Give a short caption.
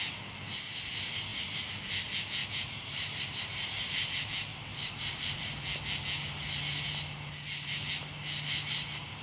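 A chorus of katydids calling, many overlapping rasping calls repeating in a steady rhythm. A few louder, higher-pitched calls stand out now and then.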